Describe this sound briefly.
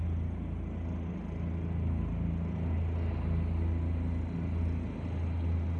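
Helicopter hovering and manoeuvring close by: a steady low drone that swells and fades as it moves.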